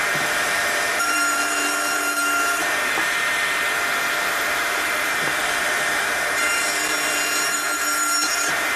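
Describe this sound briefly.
Electric wood router running continuously, cutting finger-joint slots in wood: a steady high motor whine.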